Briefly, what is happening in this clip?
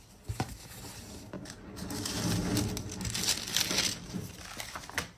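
Soft pastel sticks rubbed across paper.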